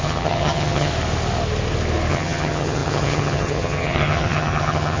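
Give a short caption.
Boat engine running steadily at a constant low hum, with a hiss of water and wind over it.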